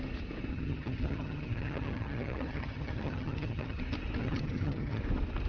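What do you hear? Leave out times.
Mountain bike descending a dirt forest trail: wind noise on the microphone and tyre rumble over the dirt, with frequent knocks and rattles from the bike over bumps.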